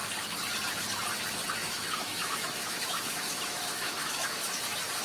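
Steady rushing hiss, like running water, with faint light scratching and rustling of kittens' paws on a cardboard tube.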